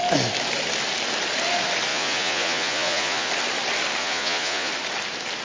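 Audience applauding, starting just after the speaker's line ends, holding steady, then slowly dying away toward the end.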